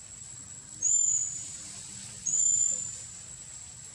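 Two short, high-pitched whistled animal calls about a second and a half apart. Each rises quickly and is then held for about half a second, over a steady high, thin whine.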